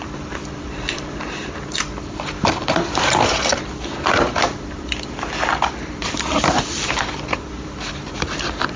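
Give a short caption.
Eating and food-packaging handling: chewing on fries, with irregular crinkling, rustling and knocks of McDonald's cardboard fry cartons and a sandwich box being moved about.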